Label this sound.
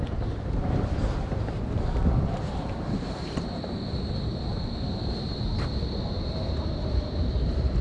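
rail vehicle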